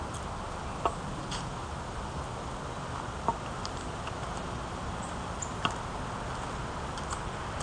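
A walking stick and footsteps on brick paving, making scattered light taps and clicks at irregular intervals over a steady low rumble.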